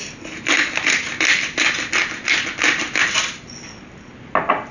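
Hand salt grinder grinding pink Himalayan salt: a run of quick crunching strokes, about four a second, then a short pause and two more strokes near the end.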